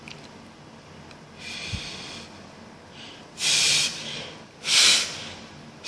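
A man breathing hard close to the microphone. A faint breath comes about one and a half seconds in, then three loud, sharp breaths a little over a second apart.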